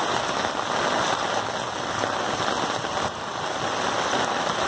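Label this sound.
rainwater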